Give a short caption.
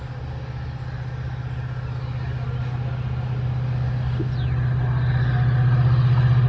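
EMD WDP-4 diesel locomotive's two-stroke engine working hard as it approaches and passes, a steady low drone growing louder.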